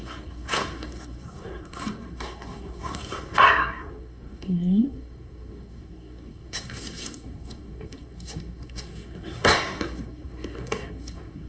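Small spice jars handled and shaken over a bowl: light, rapid tapping and rattling, with two sharp clicks about three and a half and nine and a half seconds in.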